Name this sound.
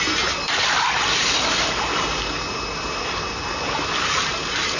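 shovel in water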